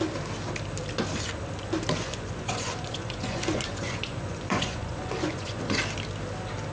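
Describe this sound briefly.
A metal spoon stirring pork in an aluminium pot, scraping and clinking against the pot's side in irregular knocks.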